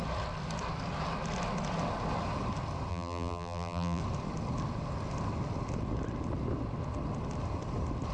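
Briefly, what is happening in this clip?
Wind buffeting the microphone and tyre noise from riding along city streets, a steady low rush with passing traffic.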